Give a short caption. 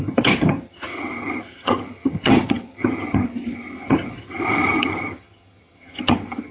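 Mossberg pump-action shotgun's action being racked back and forth repeatedly: metal sliding with a series of sharp clicks, about eight in all. Its worn shell-stop parts have been freshly filed to the right angle so the shells drop onto the elevator.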